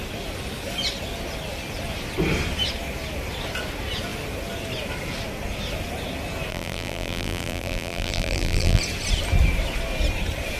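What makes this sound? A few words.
birds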